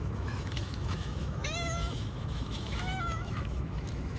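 Domestic cat meowing twice, two short calls about a second apart, over a steady low background rumble.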